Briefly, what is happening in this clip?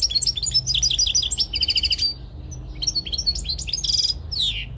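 Caged wild-caught European goldfinch singing.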